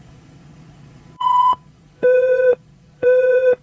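Countdown beeps of a broadcast videotape leader. A faint hum is followed, about 1.3 s in, by a short higher beep, then two longer, lower beeps a second apart.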